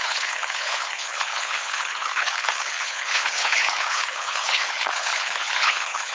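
Light rain falling steadily, a dense patter of small drops on grass and water, with a thin high steady whine above it.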